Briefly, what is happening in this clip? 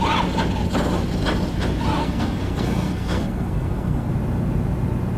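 Spring Flamingo bipedal robot walking on a plywood ramp: irregular knocks and taps of its metal feet striking the wood, over a steady low hum.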